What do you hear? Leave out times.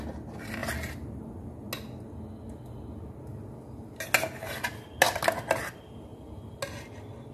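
Steel spoon scraping and clinking against the inside of a stainless steel mixer-grinder jar while scooping out thick blended chutney. Scattered strokes.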